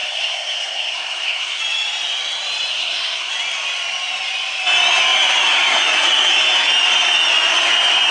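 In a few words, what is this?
crowd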